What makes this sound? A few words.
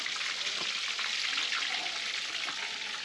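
water tap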